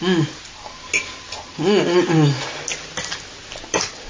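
A person eating: two short hummed "mmm" sounds of enjoyment while chewing, one just after the start and a longer one about two seconds in. A metal fork clicks against the plate a few times, the sharpest clicks near the end.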